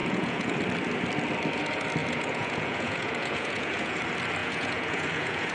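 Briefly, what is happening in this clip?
HO-scale model train running along the track.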